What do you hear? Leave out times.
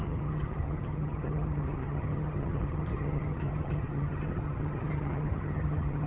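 Class M9 diesel-electric locomotive's engine idling while standing, a steady deep drone with a constant hum over low rapid pulsing.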